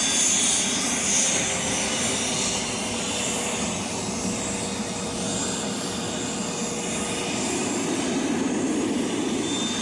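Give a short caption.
Cessna 525B Citation CJ3 business jet taxiing, its twin turbofan engines running at low power with a whine of several high tones that slowly shift in pitch over a steady low noise.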